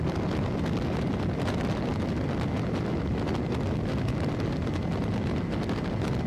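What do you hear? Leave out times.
Steady, loud rush of wind over the microphone of a phone camera riding on an RC airplane in flight.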